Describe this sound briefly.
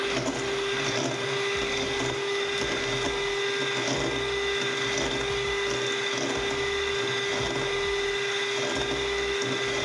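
Electric hand mixer running with a steady whine, its beaters whipping egg whites in a stainless steel bowl for meringue.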